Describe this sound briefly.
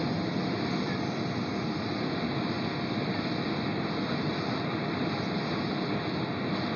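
Steady rushing cabin noise inside an airliner on approach to landing, the mix of engine and airflow noise heard at a window seat over the wing, with a faint steady hum.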